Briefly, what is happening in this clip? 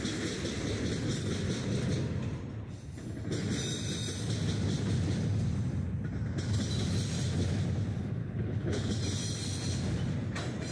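Freight cars of a long intermodal train rolling past close by: a steady rumble of steel wheels on rail.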